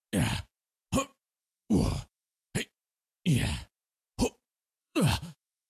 Man Jumping Noises
A man who likes to jump from one cliff to another. Sometimes he falls.
man, voice, rpg, jumping, exhausted, human, male